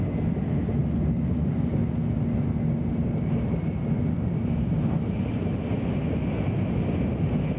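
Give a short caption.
Cabin noise inside an N700 series Shinkansen car running at speed: a steady rumble of the wheels and running gear with a low hum, and a faint high whine that swells and fades a few times.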